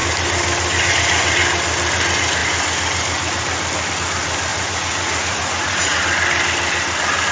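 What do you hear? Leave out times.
Amtrak passenger train's diesel locomotive running with a steady low hum, gradually getting quieter.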